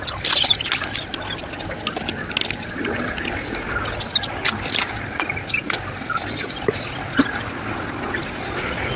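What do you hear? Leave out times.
Broom sweeping over brick paving.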